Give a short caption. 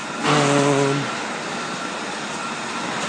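Steady mechanical background noise of a large work building.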